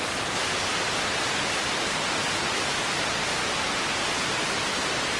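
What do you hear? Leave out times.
Steady, even hiss of static, unchanging throughout, with no other sound heard.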